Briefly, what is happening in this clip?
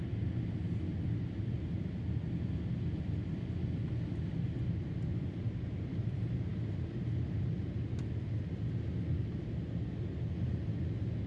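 Steady cabin noise inside a Boeing 787 Dreamliner climbing after takeoff: a constant low roar of the jet engines and rushing air, heard through the cabin walls.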